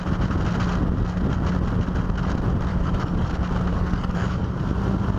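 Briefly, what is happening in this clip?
Car driving at speed with its engine running under a heavy, steady wash of wind and road noise, as heard from a camera mounted on the outside of the car.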